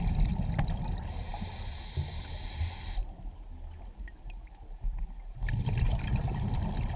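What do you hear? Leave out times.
A scuba diver breathing through a regulator underwater: a short hissing inhale.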